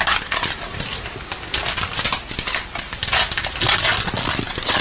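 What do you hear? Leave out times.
Foil trading-card pack wrapper crinkling and tearing faintly as hands rip it open and peel it apart.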